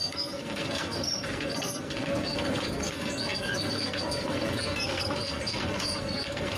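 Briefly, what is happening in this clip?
Industrial drag conveyor with a single strand of WH-132 heat-treated barrel and rivet chain running under a load of sawdust and wood chips. A steady hum runs under constant clicking and rattling from the chain, and short high chirps recur throughout.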